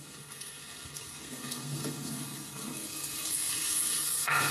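Hot fat sizzling faintly in a glass roasting dish holding a freshly roasted pork knuckle, growing louder over a few seconds, over a low oven hum. Near the end there are two sharp knocks.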